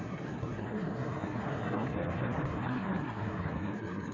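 Puxin biogas cookstove burner running with a full blue flame, giving a loud, steady rushing noise.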